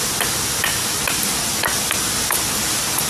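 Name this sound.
wood shaving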